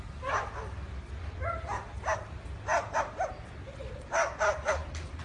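White cockatoo barking like a dog: short yapping calls, several of them in quick runs of two or three, over a steady low rumble.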